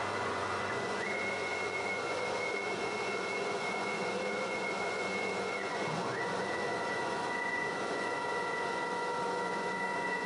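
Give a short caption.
BCAM S-series CNC router running on its own, its electric spindle giving a steady whirring with a high whine.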